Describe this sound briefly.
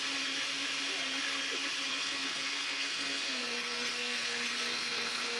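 Countertop blender with a glass jar running steadily as it purees a smoothie.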